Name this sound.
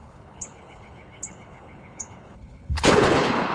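shotgun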